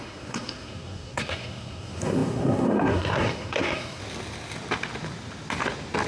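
Skateboard on an asphalt street: a scattering of sharp clacks and knocks from the board and wheels, with a short rolling rumble about two and a half seconds in.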